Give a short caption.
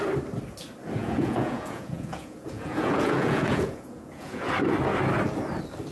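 Paddles scraping and sloshing through thick, hot sugarcane syrup in a wooden trough.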